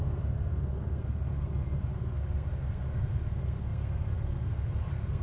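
Diesel engine of a Tigercat log loader idling steadily, a constant low drone heard from inside the machine's cab.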